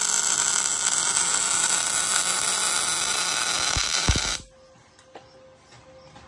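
MIG welding arc sizzling steadily as a joint on a steel rail frame is welded, stopping about four and a half seconds in. A faint steady hum follows.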